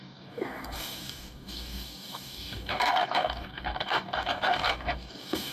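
Small hard plastic action-figure parts being handled, with soft rustling at first and then a quick run of sharp clicks and clacks in the second half as pieces knock together.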